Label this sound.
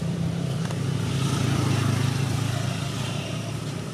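motor vehicle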